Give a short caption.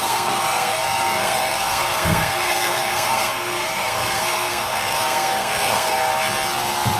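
Electric dog-grooming clippers running steadily with a buzzing hum as they trim a dog's coat, with a few soft low thumps along the way.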